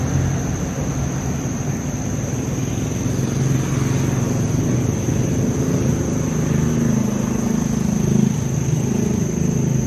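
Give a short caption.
Road traffic.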